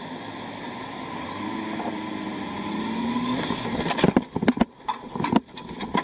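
Motorcycle engine running at low road speed, its note rising briefly about two seconds in. In the last two and a half seconds a run of sharp knocks and thuds.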